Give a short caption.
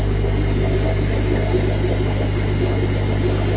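Steady low hum of running aquarium equipment (filter pumps and aeration), even and unchanging throughout.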